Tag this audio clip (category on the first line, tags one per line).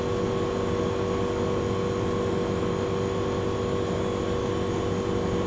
Sound effects > Other mechanisms, engines, machines
AMBIENCE
FRIDGE
SHOP